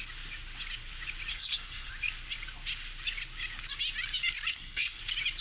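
Grundig EN3 dictation recorder rewinding its tape, its speaker giving a dense, high-pitched chirping chatter: the just-recorded voice heard at rewind speed.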